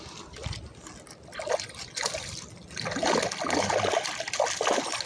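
A hooked mullet thrashing at the surface close to the bank, with irregular splashes that grow louder from about two and a half seconds in.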